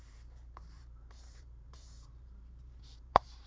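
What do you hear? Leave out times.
Folded paper card swept across a matte paper-feel screen protector on an iPad to smooth out air bubbles: a series of faint, short scraping strokes.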